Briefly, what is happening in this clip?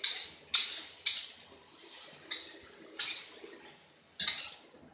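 Metal spatula scraping and knocking against a metal wok as broccoli and carrots are tossed, in about nine irregular strokes.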